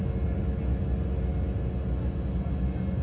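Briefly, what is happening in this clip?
Cabin noise of an Embraer E195 climbing out after takeoff: a steady, loud low rumble of airflow and its GE CF34-10E turbofan engines, with steady engine hums above it.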